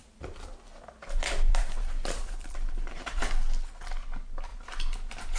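Clear plastic shrink wrap crinkling and tearing as hands strip it off a small cardboard box of baseball cards, in irregular crackles starting about a second in.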